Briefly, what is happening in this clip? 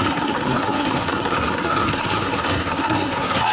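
A tractor engine runs loudly in two stretches, and each stretch ends in a short, loud, honk-like tone. Between them is a quieter gap with birds chirping. A faint rapid ticking comes before the first stretch.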